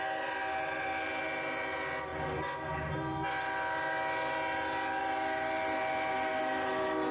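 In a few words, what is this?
train horn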